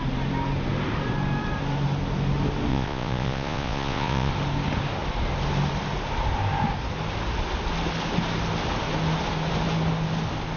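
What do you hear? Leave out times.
Twin Mercury 300 outboard engines running under power as the boat punches through breaking waves: a steady engine hum under the rush of surf, spray and wind.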